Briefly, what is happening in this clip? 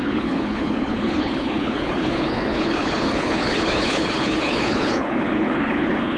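Airbus A380's four Rolls-Royce Trent 900 turbofans at takeoff power during the takeoff roll and climb-out: a loud, steady jet rumble.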